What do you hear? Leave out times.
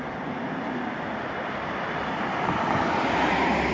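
A car driving past close by.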